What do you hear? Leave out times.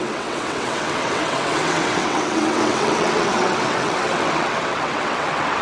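Street traffic: cars and a city bus driving past.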